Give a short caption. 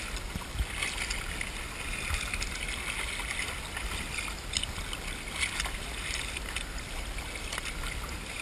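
Water splashing and lapping against the hull of a kayak as it is paddled through choppy water, over a steady low rumble.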